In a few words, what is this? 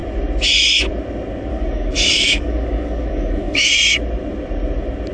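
barn owl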